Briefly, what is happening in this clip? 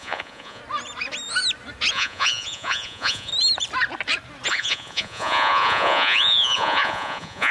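Baboons screaming.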